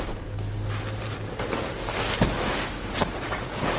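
Duvet and bedding rustling as a person shifts in bed and pulls the covers up, with a few soft taps.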